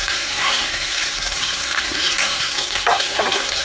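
Egg-coated, crumbed lote (Bombay duck) fish chops sizzling steadily in hot vegetable oil, with a few sharp clinks of a metal utensil in the pan about two and three seconds in as the fried chops are lifted out.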